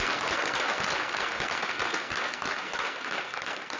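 Audience applauding: many people clapping together in a loud, dense patter that starts to taper off near the end.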